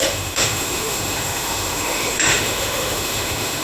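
Chicken pieces sizzling faintly in an enamel pot, with three sharp clinks of the spoon and cup against the pot: two in the first second and one about two and a half seconds in. Green chilli paste is being added and stirred in.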